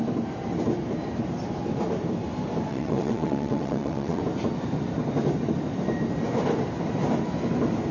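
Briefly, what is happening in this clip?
Tobu 70000 series electric train running, heard from inside the front cab.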